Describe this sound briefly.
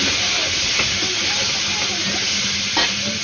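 Onion, garlic and green chillies frying in hot oil in a steel karahi: a steady sizzle, with a metal spatula stirring and scraping round the pan and a few sharp clinks of metal on metal.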